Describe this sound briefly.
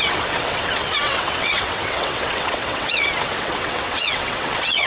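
Herring gulls calling.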